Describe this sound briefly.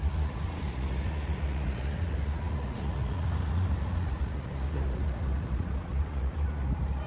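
City street traffic: a steady din of motor vehicles with a constant low engine rumble.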